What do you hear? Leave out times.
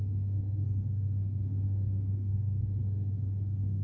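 Airliner cabin noise during the climb after takeoff: the engines' steady low drone with a constant deep hum and rumble, unchanging throughout.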